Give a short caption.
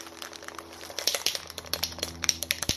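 A Rust-Oleum satin spray paint can shaken by hand, its mixing ball rattling in a rapid, uneven run of clicks.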